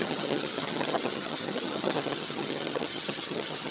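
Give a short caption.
Road and wind noise inside a moving car.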